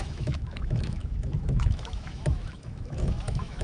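Water lapping and slapping against a kayak's hull, with a low wind rumble on the microphone and scattered small knocks.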